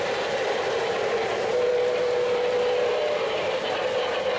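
Three-rail O-gauge model train running on the layout track, a steady rolling rumble and motor noise. About one and a half seconds in, a steady hum joins it.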